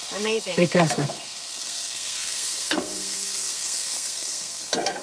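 Breaded white fish fillet frying in butter in a pan: a steady, high sizzle, the butter 'singing', which means the fish is still cooking.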